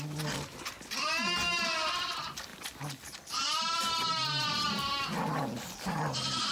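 Zwartbles lambs bleating: three high, wavering bleats of about a second each, one after another.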